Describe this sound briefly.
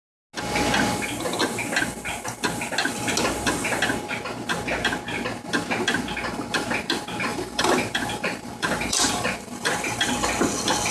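Antique c.1876 HAC Vienna wall clock movement ticking steadily as its pendulum swings, with two louder handling noises along the way.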